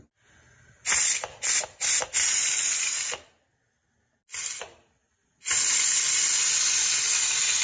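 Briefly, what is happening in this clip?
A pressure cooker being loaded.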